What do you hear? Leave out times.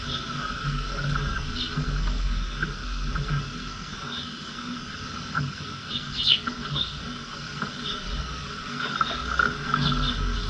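Outdoor yard ambience: small birds give short, scattered chirps.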